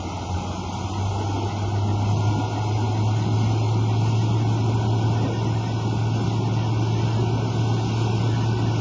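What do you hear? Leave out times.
Dump truck's diesel engine running steadily while it powers the hydraulic hoist that tips the loaded bed.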